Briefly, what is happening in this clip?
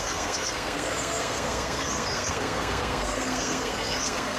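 Steady rush of a flowing river, with a small songbird calling over it.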